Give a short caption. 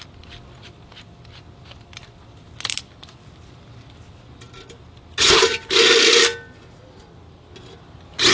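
Power drill boring holes in the side of a stainless steel pot, run in short trigger bursts.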